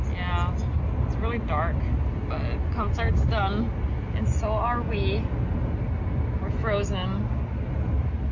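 Several people's voices talking and calling out in the background over a steady low rumble.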